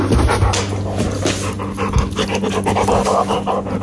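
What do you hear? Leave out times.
A young Barbet dog panting rapidly right at the microphone, with a few sharp clicks among the breaths.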